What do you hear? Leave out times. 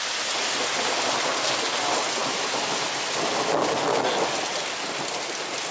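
Heavy rain shower falling steadily on wet pavement and puddles, as a dense hiss.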